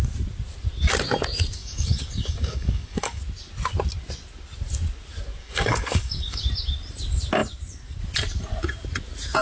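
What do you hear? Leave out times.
Hatchet splitting firewood on a wooden chopping block.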